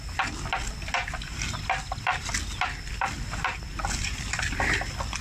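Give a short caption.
Water buffalo cropping and chewing grass.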